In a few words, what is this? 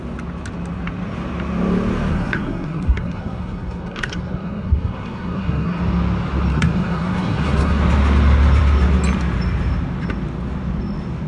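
road traffic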